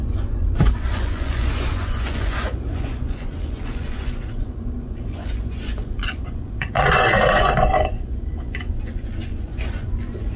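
Paint-pouring turntable spinning a wet canvas, with a low rumble and a click about half a second in. About six and a half seconds in there is a louder scraping clatter lasting about a second.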